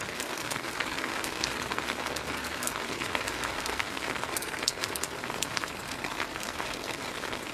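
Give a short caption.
Steady soft rain falling, an even hiss with many separate drops ticking on a surface.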